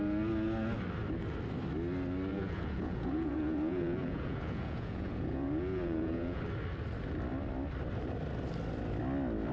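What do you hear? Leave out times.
Dirt bike engine ridden hard off-road.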